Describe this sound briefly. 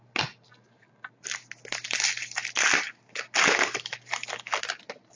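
A few sharp taps of trading cards set down on a table.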